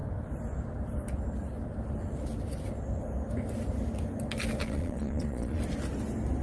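Steady low outdoor rumble with a faint steady hum, and a few soft clicks about four and a half seconds in.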